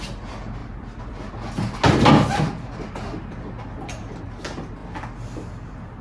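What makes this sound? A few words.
dirt bike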